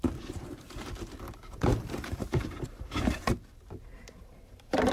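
Packing tape being torn off a cardboard shipping box and its flaps pulled open: a few short, rough tearing and scraping bursts, the loudest about two seconds in.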